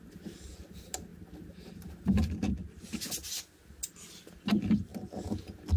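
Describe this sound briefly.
Irregular clicks, taps and scraping from hand work on a pickup truck's door panel, with a screwdriver being worked at the armrest, in short bursts with pauses between.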